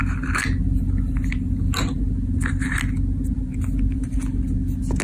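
Small plastic toy capsule from a chocolate egg being pulled open and its paper contents taken out: a short scraping rustle, then about five light, sharp plastic clicks, two of them close together near the end.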